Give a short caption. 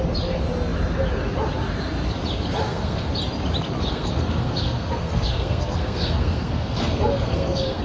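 Birds calling outdoors: many short, high, falling chirps.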